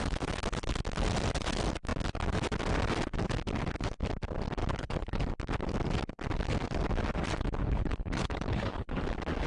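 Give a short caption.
Loud, distorted wind noise buffeting the microphone of a camera on a moving motorcycle.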